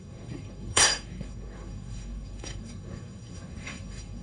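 Potato masher striking the bottom of a glass dish while mashing boiled potatoes: one sharp clink about a second in, then a few faint taps.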